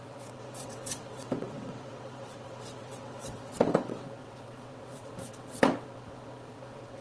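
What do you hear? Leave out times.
Chef's knife slicing the tough peel off a hard raw jicama on a cutting board.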